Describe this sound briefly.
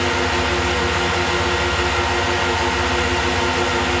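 Tormach PCNC 1100 CNC milling machine running, its spindle driving a small end mill through a plate under flood coolant: a loud, steady machine drone with several held tones. The tones shift slightly in pitch a few times.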